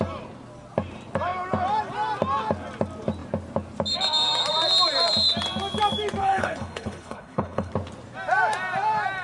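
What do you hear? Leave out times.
Shouting and chatter from players, coaches and spectators on a football sideline.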